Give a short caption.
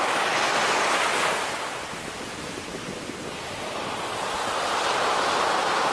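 Ocean surf breaking and washing up a sandy beach.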